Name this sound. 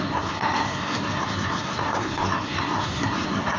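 spoon stirring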